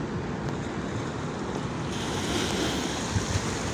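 Sea surf washing onto a sandy beach: a steady rush of waves that swells with a louder breaking wave about two seconds in.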